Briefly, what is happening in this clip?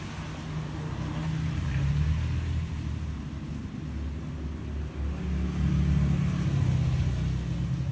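A motor vehicle engine running with a broad hiss.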